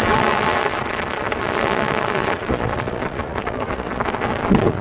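Fireworks crackling: a dense, steady run of tiny crackles and fizzing from crackle-effect stars, then a single sharp shell burst near the end.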